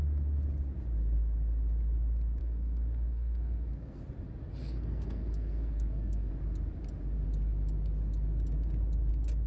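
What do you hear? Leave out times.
Low, steady engine and road rumble heard inside a moving car's cabin.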